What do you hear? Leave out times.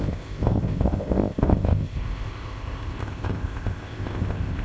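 Wind buffeting the microphone on a moving motorcycle, in irregular gusts, over the motorcycle's engine running at riding speed.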